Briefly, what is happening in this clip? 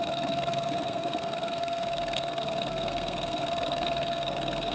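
Milling machine spindle running a corner rounding end mill through the edge of an aluminium plate lubricated with WD-40, hand-fed.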